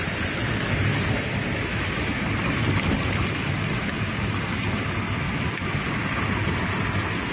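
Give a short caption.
Steady rush of wind and tyre noise from a car travelling at highway speed.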